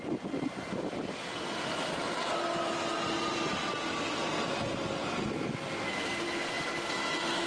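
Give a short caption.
Electric train running past.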